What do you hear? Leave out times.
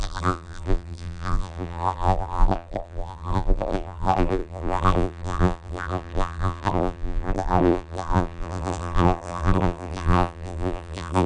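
Hard ice chunks being bitten and chewed close to a clip-on microphone: a dense, continuous run of sharp cracks and crunches.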